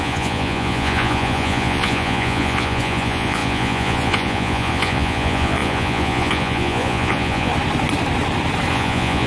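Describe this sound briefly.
An engine running steadily, with sharp hammer blows on stone.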